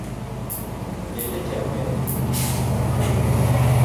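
Low, steady engine rumble that grows louder from about one and a half seconds in, with a few brief hisses over it.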